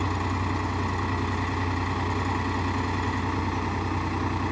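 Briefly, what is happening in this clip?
Tractor engine running steadily while it powers the hydraulic tipper raising a trailer load of sand.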